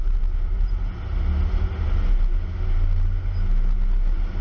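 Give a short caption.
Tractor diesel engine running steadily as it drives along a field road, heard from inside the cab as a dense low rumble.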